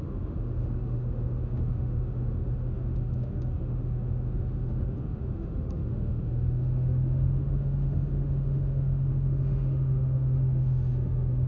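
Steady drone of a car heard from inside the cabin while driving on a wet road: a low engine and road hum under the hiss of tyres on wet pavement, growing louder about six seconds in.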